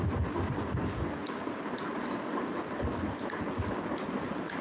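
Scattered sharp clicks of a computer mouse, about a dozen, some in quick pairs, with a few dull low knocks in the first second.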